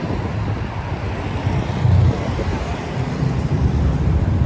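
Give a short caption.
Road traffic rumbling past, with wind buffeting the microphone of a moving bicycle.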